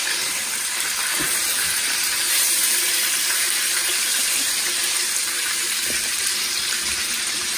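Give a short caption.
Blacktail venison backstrap frying in a hot skillet.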